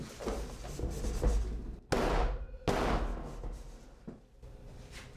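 A filled wooden soap mold handled and jostled on a metal worktable: rough scraping and knocking, with a loud burst of about a second midway.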